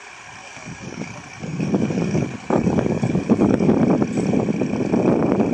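Massey Ferguson 9500 tractor's diesel engine running under load, pulling a two-bottom mouldboard plough through dry soil. It is weaker at first, then grows loud from about a second in as the tractor comes close.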